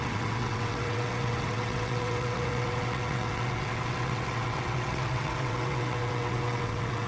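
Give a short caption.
Heavy diesel engine of earthmoving machinery running steadily under load.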